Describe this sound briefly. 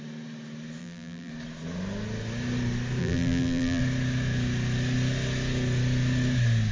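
UAZ Hunter off-roader's engine revving up and down repeatedly as it crawls through a muddy, waterlogged forest rut.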